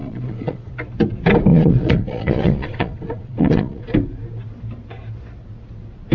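Custom aluminium airbox knocking and clicking against its mounts and the engine bay as it is wriggled into place and lined up with its bolts: a string of irregular knocks and clicks, with a lone knock near the end.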